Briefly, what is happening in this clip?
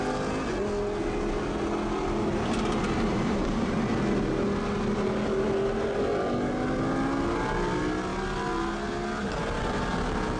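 A supercar engine accelerating hard. Its pitch climbs again and again, with a quick drop at each upshift.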